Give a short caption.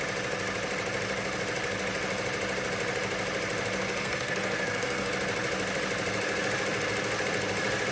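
ZSK multi-needle commercial embroidery machine running steadily at constant speed, stitching a design.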